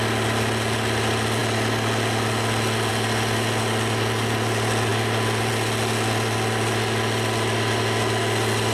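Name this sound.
diesel engine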